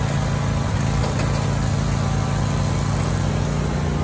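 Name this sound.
lawn mower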